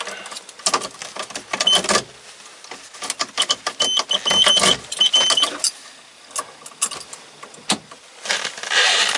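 Car keys jangling, with clicks and rustles of handling inside a car's cabin and a few short high beeps in the middle.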